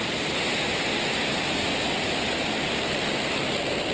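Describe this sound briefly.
De Havilland Tiger Moth biplane in aerobatic flight: heavy airflow rushing over a wing-mounted camera with the engine and propeller running underneath.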